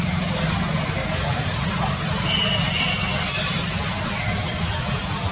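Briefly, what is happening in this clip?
Outdoor treetop ambience.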